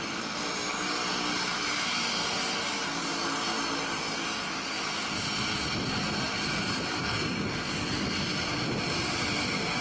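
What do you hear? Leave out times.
Twin Pratt & Whitney PT6A turboprop engines of a de Havilland Canada DHC-6 Twin Otter floatplane running at taxi power as it taxis on the water: a loud, steady turbine whine with propeller noise.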